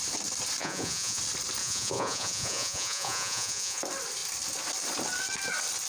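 Green peas and spices frying in hot oil in a kadhai, a steady high sizzle, with a few sharp clicks, the loudest about half a second in.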